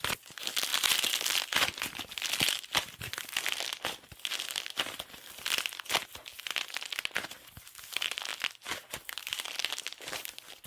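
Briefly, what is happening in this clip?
Hardened clay shell cracking under squeezing fingers.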